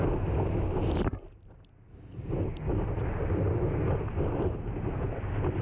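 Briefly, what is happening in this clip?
Loud rush of whitewater and wind buffeting a surfboard-mounted action camera as a surfer paddles into and rides a wave.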